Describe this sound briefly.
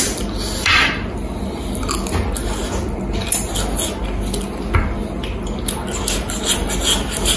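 Close-miked eating: a man biting and chewing meat off a mutton leg, with many short wet mouth clicks and smacks.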